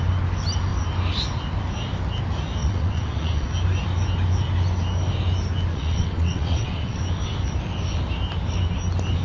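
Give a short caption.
A steady chorus of chirping insects, with a few short bird chirps over a low, steady rumble.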